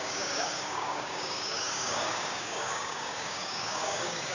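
Several 1:10 electric off-road RC buggies racing together, their motors whining in overlapping high-pitched tones that rise and fall as they accelerate and brake, over a steady noise of tyres and drivetrains.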